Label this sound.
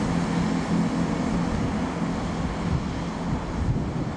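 diesel train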